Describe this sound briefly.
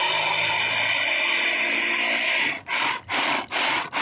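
Miniature shaft-driven flour mill grinding wheat, powered by the motor of a toy tractor.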